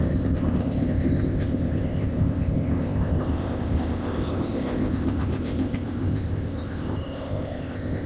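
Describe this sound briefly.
Double-stack intermodal freight cars of a CSX train rolling past, a steady loud rumble and rattle of steel wheels on the rails.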